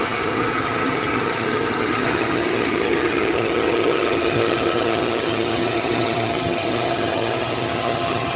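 A steady mechanical hum with a constant hiss over it, holding the same few tones without change.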